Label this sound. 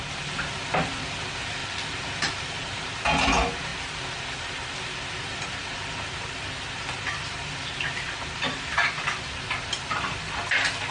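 dishes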